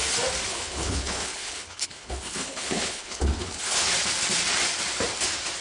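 Plastic packaging bag crinkling and a cardboard box rustling as a plastic-wrapped toy ATV body is pulled out, with scattered knocks and one louder thump about three seconds in.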